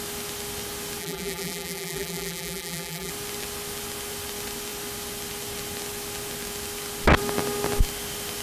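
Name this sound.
static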